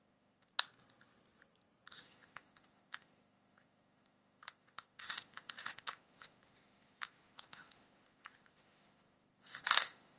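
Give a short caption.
Plastic pieces of a Mini Rhombiminx twisty puzzle clicking and clacking as its faces are turned by hand. The turns come in irregular runs.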